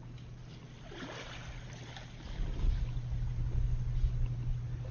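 Wind buffeting the microphone over moving water, the low rumble growing louder and gustier about halfway through.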